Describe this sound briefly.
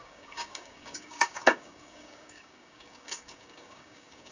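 Small scrapes, taps and clicks from marking out on a granite slab with a mechanical pencil and a steel tape measure.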